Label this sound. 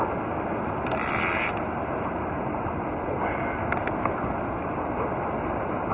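fishing reel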